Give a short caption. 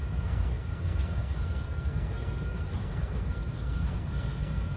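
Freight train of autorack cars rolling past.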